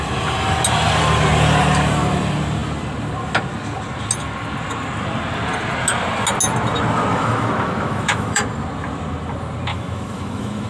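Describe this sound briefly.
Wrench clinking against metal fittings under a truck as a connection is tightened, with sharp clicks scattered throughout.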